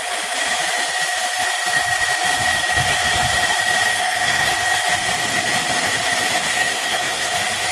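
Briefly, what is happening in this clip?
Loud, steady whistling hiss of compressed shop air fed into the Cummins cylinder through the injector bore to hold the valves up while the springs are changed, with air escaping as it goes.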